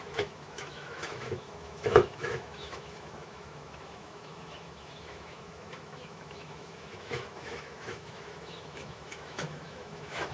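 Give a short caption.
Chip-carving knife working in wood: scattered small clicks and snicks.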